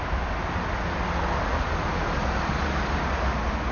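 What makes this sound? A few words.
traffic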